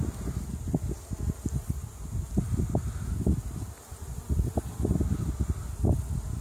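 Honey bees buzzing around a hive entrance and its entrance feeder, under frequent irregular low bumps and rumbles.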